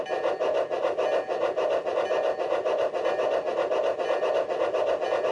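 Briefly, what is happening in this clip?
Bachmann 1:20.3 two-truck Climax model locomotive running on rollers under DC power: its Soundtraxx Tsunami sound gives a steady, very rapid steam chuff over the whir of the geared drive.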